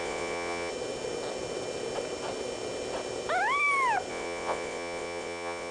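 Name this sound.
cat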